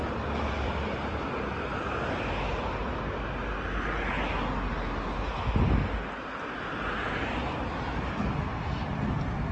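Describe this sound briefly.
NJ Transit Multilevel double-deck passenger train coming around a curve and passing close by, its wheels rumbling and clicking over the rails with wheel squeal.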